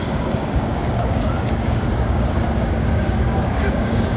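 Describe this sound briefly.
Busy city street.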